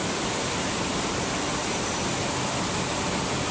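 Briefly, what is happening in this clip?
Wheat flour milling line running: roller mills, sifters and pneumatic conveying fans giving a loud, steady mechanical rush with faint constant whines.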